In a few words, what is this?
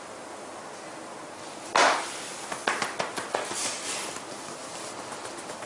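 hand slap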